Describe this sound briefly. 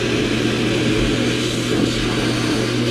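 Grizzly wood lathe motor running steadily at about 540 rpm while a hand-held turning tool shaves a spinning foam casting blank, a continuous scraping hiss over the motor's hum.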